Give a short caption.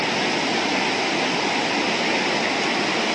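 Steady rush of river rapids pouring over rocks close by: a constant, even wall of water noise with a few faint brief clicks over it.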